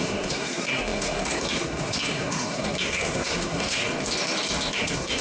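Hands rubbing wet gummed paper tape down onto a wooden board: a run of short wet swishes, about two a second, over a steady hiss.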